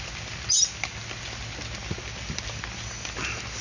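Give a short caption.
Baby macaque giving short, loud, high-pitched squeals.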